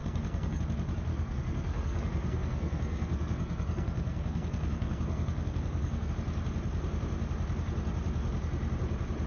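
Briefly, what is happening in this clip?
Ursus C-330M tractor's two-cylinder diesel engine running steadily at an even speed.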